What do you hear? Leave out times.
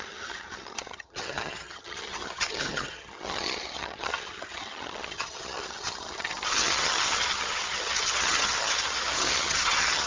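Cross-country skis sliding over groomed snow.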